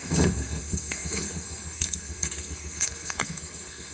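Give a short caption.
Handling noise from tools and objects being moved about on a workbench: scattered light clicks and knocks.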